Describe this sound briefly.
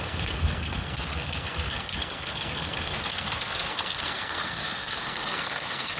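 Hail and heavy rain pelting the ground.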